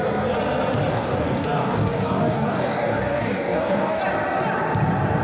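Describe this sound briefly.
Futsal game in a large sports hall: voices shouting and calling over the play, with the ball kicked and bouncing on the wooden court.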